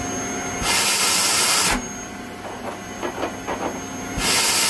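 Shop vacuum running through a home-made cyclone dust separator on a plastic drum, with two loud rushes of air hissing in, each about a second long, one about a second in and one near the end, as the suction at the inlet is blocked and released.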